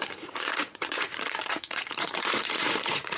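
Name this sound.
plastic packaging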